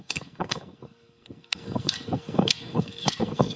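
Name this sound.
nail gun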